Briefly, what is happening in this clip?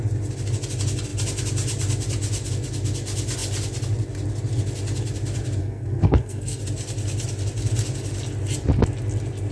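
Cream sauce simmering in a frying pan, a fine crackling sizzle over a steady low hum.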